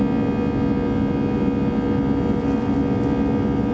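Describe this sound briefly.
Cabin noise of an Airbus A320 in flight: the steady drone of the jet engines and rushing air, with several steady humming tones over it.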